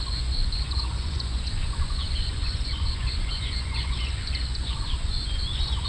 吳江村, Fuli Township - Birdsong
Birdsong, Traffic Sound
Hualien County, Taiwan, 9 October 2014